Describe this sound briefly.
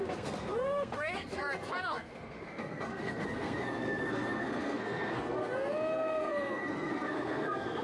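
Small open-carriage ride train rumbling and clattering along its track.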